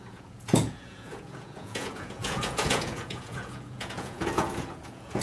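Metal clicks and scrapes as a screwdriver works a small screw out of a stainless-steel toaster's housing and the toaster is handled, with a sharp click about a second in.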